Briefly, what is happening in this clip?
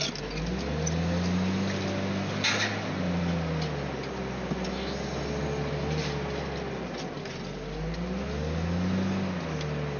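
Fork loader's engine running under load, revving up and falling back over and over as the machine drives and maneuvers, with an occasional sharp knock or clank.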